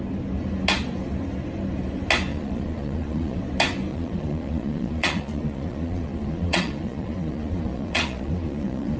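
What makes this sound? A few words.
metronome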